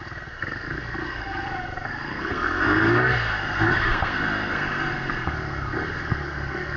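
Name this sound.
dirt bike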